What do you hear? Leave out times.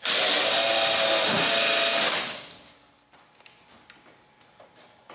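Cordless drill/driver running a bolt into a plywood shipping crate.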